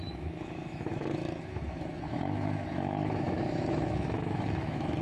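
Vehicle engine revving in traffic, its note swelling in several surges from about two and a half seconds in over a low steady rumble.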